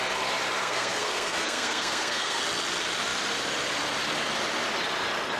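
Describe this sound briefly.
A moped's small engine passes close and fades into steady street traffic noise.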